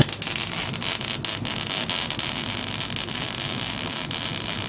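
Wire-feed welding arc on steel horseshoes: a steady crackling hiss with irregular sharp pops, striking up about a quarter second in.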